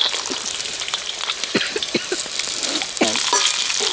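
Cashews and almonds sizzling in hot ghee in an iron kadai, with a burst of sizzle just after the start as more nuts drop in. Scattered clinks and scrapes come from a ladle stirring them against the pan.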